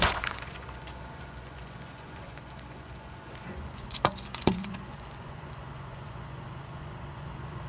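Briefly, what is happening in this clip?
A car engine running slowly while its tyre crushes soda cans and bottles, giving sharp cracks and pops over the steady engine hum.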